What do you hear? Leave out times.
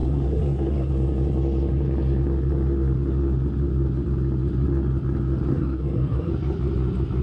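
Fourth-generation Toyota Supra's engine idling, loud.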